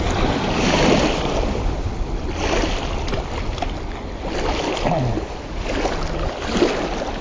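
Small waves lapping and washing onto a rocky lake shore, surging every couple of seconds over a steady low rumble.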